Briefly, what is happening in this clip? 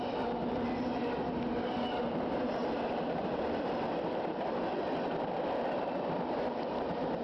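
BNSF freight train's tank cars rolling past at speed: a steady, loud rumble and rattle of steel wheels on rail, with faint high wheel squeals now and then.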